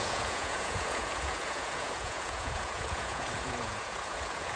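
A dense crowd of farmed fish splashing and thrashing at a pond's surface in a feeding frenzy, with thrown feed pellets pattering onto the water: a steady rushing splash like rain or a stream, loudest as the feed lands at the start.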